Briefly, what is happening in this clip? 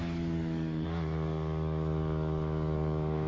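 Suzuki GSX-R150's single-cylinder engine running at steady revs.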